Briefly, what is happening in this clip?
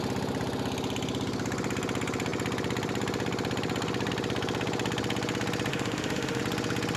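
A pompong's engine running steadily while the boat is underway, with a steady rush of water and wind over it.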